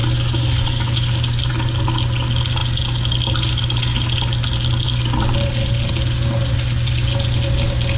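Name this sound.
kitchen faucet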